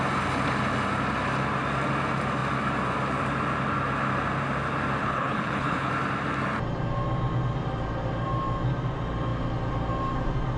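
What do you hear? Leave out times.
Tractor engines running while the RASCO MAXIMA crane mowers' HYDRA mowing heads cut grass.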